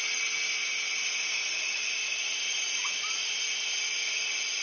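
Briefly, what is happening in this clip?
A Bosch cordless dust extractor runs steadily throughout.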